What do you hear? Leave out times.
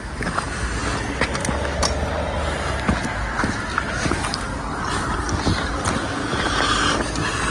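Footsteps and handling noise of people walking, with scattered light clicks and knocks.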